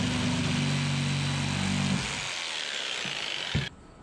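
Corded jigsaw sawing through a hardwood dowel, its motor hum dropping in pitch under load, then the saw stopping abruptly a little before four seconds in, with a click.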